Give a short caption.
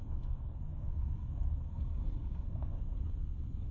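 Steady low rumble of a vehicle driving slowly on an unpaved dirt road, heard from inside the cabin: engine and tyres on gravel, with a few faint knocks from the rough surface.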